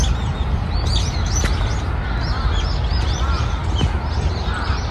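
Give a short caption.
Small birds chirping and calling many times over a steady low rumble of outdoor background noise.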